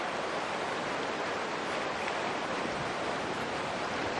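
Steady, even hiss of open sea ambience around a kayak on calm water, with no distinct splashes or knocks.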